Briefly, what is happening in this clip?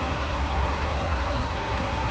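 Diesel railcar engines running at a station.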